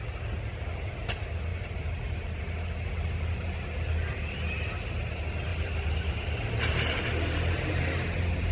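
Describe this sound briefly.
Steady low outdoor rumble.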